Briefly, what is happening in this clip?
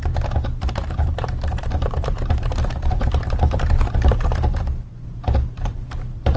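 Stock HHKB Hybrid Type-S keyboard being typed on steadily, its silenced Topre key switches giving soft, muffled keystrokes.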